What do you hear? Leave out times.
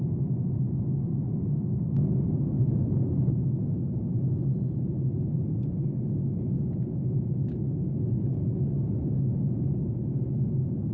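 Steady in-flight cabin noise of an Airbus A330-300 airliner: a loud, even low drone of its Rolls-Royce Trent 700 engines and the airflow over the fuselage, heard from inside the cabin.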